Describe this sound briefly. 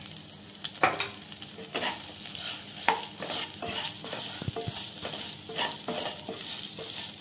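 Cut idli pieces frying in oil in a pan on a low flame, with a steady sizzle. A wooden spatula stirs and scrapes them against the pan in irregular strokes, with a few louder knocks.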